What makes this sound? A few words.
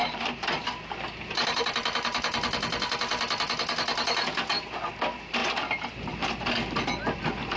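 hydraulic breaker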